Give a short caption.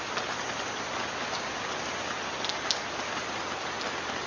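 Steady rain falling, an even hiss with a few sharper drop ticks.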